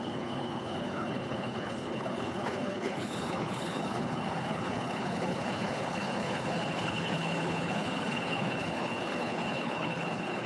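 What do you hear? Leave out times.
Passenger train of heritage coaches rolling slowly alongside the platform, a rumble of wheels on rail with a steady high-pitched squeal held over it for most of the time.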